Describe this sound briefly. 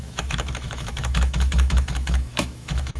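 Computer keyboard keys tapped over and over in quick, uneven succession, many short clicks, over a low rumble.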